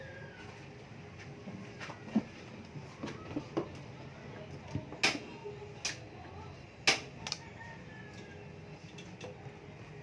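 Scattered sharp clicks and knocks of kitchenware being handled, the loudest two about four and a half and six and a half seconds in, over a faint steady hum.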